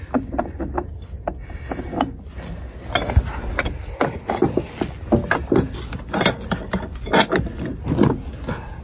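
Irregular sharp metallic clinks and knocks as heavy steel parts of a track pin press are handled and fitted against an excavator track link, with a spacer set over the threaded pull rod. A few louder clanks come in the second half.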